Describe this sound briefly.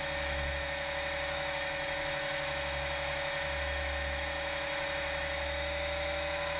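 Align 700E electric radio-controlled helicopter in flight, heard from a camera mounted on it: a steady whine of several even tones from the motor and rotor over a low rumble that swells and fades.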